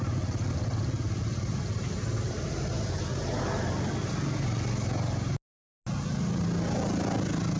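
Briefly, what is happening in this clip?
Steady low hum of a motor vehicle engine running.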